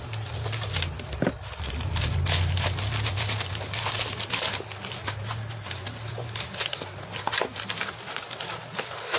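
A parcel being opened by hand: scissors snipping a paper envelope, then paper and plastic wrapping rustling and crinkling, with many scattered sharp clicks over a low hum.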